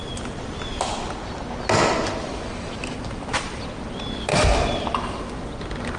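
A handful of sharp knocks, about five, two of them loud with a short ringing tail about one and a half and four seconds in. Small birds chirp in short high calls between the knocks.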